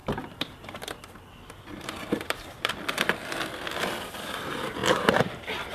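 A cardboard shipping box being opened by hand. A blade slits the packing tape while the cardboard flaps and the packing insert scrape and crackle, with a string of sharp clicks and scrapes.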